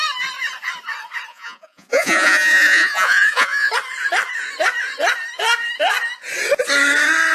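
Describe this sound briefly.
Recorded laughter, loud cackling with repeated 'ha-ha' bursts, played over and over as a looped clip.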